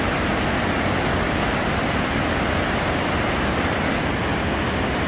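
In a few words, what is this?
river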